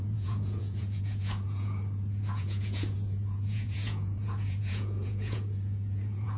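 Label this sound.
nail buffer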